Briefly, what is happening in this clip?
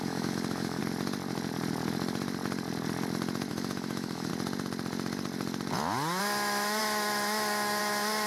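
Two-stroke chainsaw engine idling steadily at about 2,700–2,900 rpm.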